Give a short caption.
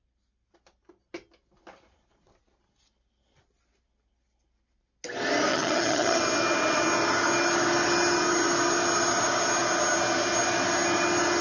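Vintage Bissell bagged upright vacuum cleaner: after a few faint clicks.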